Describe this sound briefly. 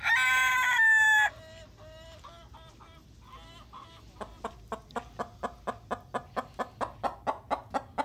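Chickens.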